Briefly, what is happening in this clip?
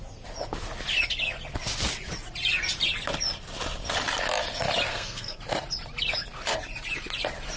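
A flock of budgerigars chirping and chattering in an aviary, with some wing flutters and several sharp taps.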